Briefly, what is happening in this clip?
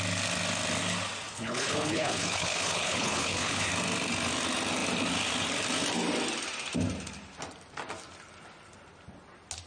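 Bubba Li-Ion cordless electric fillet knife running, its reciprocating blades cutting into a whole kokanee salmon behind the head and along the back.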